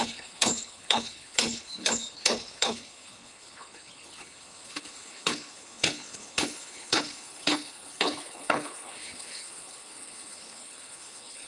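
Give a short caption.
Hammering on wood.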